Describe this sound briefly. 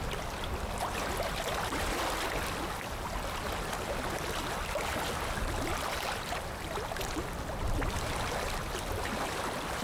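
A motor patrol boat running past on a river: the water rushes and splashes in its bow wave and wake, over a low, steady engine hum.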